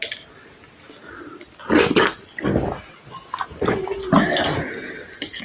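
A metal spoon clicking and scraping in a plastic cup of raib (Moroccan set yogurt), with wet mouth sounds of eating it in several short bursts.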